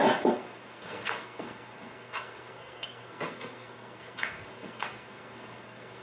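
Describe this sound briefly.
Wooden whirligig parts and small metal hardware being handled, with scattered clicks, clinks and knocks.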